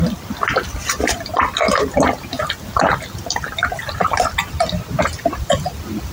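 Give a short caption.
Goat mouthing and swallowing as electrolyte solution is poured from a plastic bottle into its mouth.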